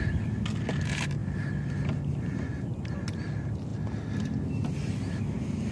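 A few light clicks and scrapes as a caught rock bass is handled and laid on the wet ground, most of them about half a second in, over a steady low hum and a faint high-pitched drone.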